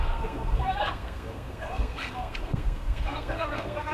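Footballers calling out to each other on an open pitch during play near the goal, with a few dull thuds of the ball being kicked, one standing out about three quarters of the way through.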